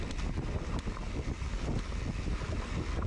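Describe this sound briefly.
Wind buffeting the microphone over the rumble of a mountain bike riding down a dirt trail, with many small knocks and rattles from the tyres and bike over the rough ground.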